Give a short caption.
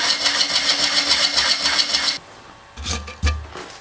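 Bowl gouge cutting into a large green elm bowl blank spinning on a wood lathe: a loud, dense hiss of the cut with fast ticking, its tone shifting a few times.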